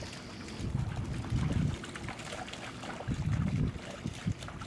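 Dogs wading and splashing through a shallow muddy puddle, water sloshing and dripping around their legs, with gusts of wind on the microphone.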